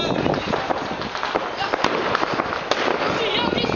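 Fireworks crackling and popping: a dense, irregular string of small sharp bangs, with people's voices mixed in.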